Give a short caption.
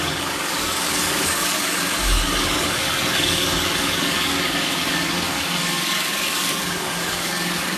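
Robot vacuum cleaner running: a steady whirring hum of its motor and brushes.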